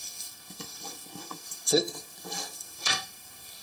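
Kitchenware knocking: one sharp clack about three seconds in, with soft clinks and handling noises before it.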